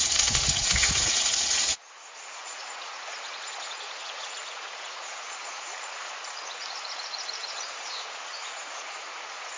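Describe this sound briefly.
Food sizzling in hot oil in an enamelled cast-iron skillet as it is sautéed.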